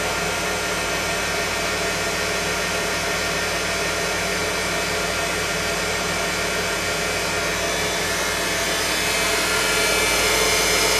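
Grizzly G0704 mill's CNC-converted, VFD-driven spindle running steadily at 5,000 rpm: a hum and whine made of several steady tones over a hiss, growing slightly louder near the end.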